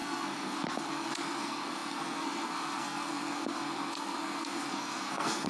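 Steady background hum and hiss, with a scattering of sharp, short clicks and taps, the loudest about half a second in and a cluster near the end.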